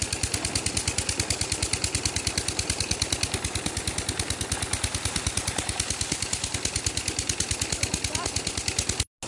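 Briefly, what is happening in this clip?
Single-cylinder diesel 'Peter' engine driving a tubewell pump, chugging in a rapid, even beat, with water gushing from the outlet pipe into a pool.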